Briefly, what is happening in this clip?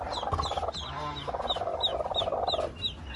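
Newly hatched ducklings peeping in quick runs of short, high calls.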